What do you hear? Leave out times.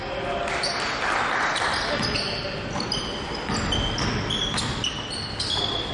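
Live sound of an indoor basketball game on a hardwood gym floor: sneakers squeak in short, high chirps again and again, a ball is dribbled, and indistinct players' voices echo around the large hall.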